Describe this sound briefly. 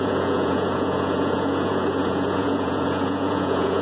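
Farm tractor engine running steadily under load, heard from inside the cab.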